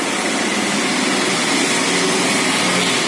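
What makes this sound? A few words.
traffic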